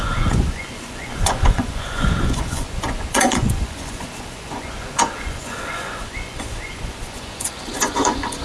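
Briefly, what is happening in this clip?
A hand wrench working a bolt on an aluminium cart frame: irregular metal clicks and clanks that come in clusters, with low rumbling knocks from handling.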